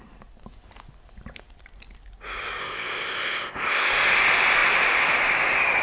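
A few small clicks and handling noises, then a long hissing draw on a vape, air pulled through the atomizer while it fires. It starts about two and a half seconds in, breaks off briefly a second later, and lasts about four seconds.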